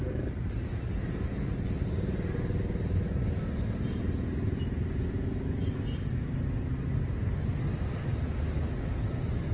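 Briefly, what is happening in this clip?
Steady rumble of street traffic, with motor vehicles passing.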